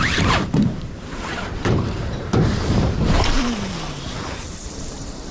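Rustling and movement noise on a body-worn camera, then a cast with a Savage Gear SGS6 spinning rod about three and a half seconds in, the loudest moment, followed by a short falling tone as it dies away.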